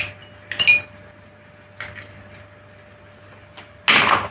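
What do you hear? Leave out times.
An egg cracked against the rim of a glass bowl.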